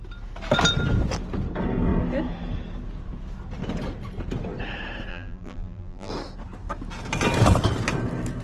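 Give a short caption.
Loose scrap metal clanking and rattling as pieces are shifted around on a loaded trailer, some pieces ringing briefly after they are struck.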